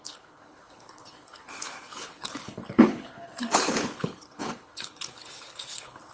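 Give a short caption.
Close-up chewing of a mouthful of jengkol balado and rice.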